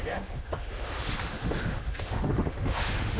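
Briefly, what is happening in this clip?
Wind buffeting the microphone, with water slapping against the hull of a boat sitting on the water.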